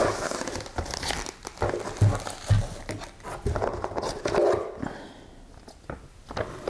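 Cardboard box flaps and plastic packing crinkling and rustling as items are handled and lifted out of a shipping box, with a few short clicks and two soft knocks a little over one and a half seconds in.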